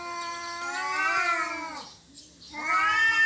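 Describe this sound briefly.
Cats yowling in a territorial standoff before a fight: long, wavering yowls that rise and fall in pitch and swell and fade, following one another with only brief gaps.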